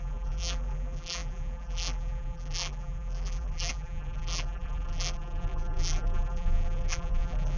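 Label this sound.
scissors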